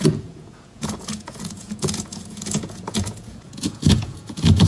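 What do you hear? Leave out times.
A kitchen knife cutting kernels off an upright corn cob on a wooden cutting board: repeated downward strokes, each ending in a knock of the blade on the board.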